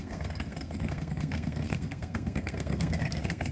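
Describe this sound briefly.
A train moving at the station.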